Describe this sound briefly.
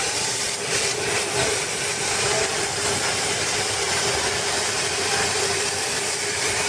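CNC plasma cutter's arc cutting through metal plate: a steady, loud hiss with a constant tone running through it.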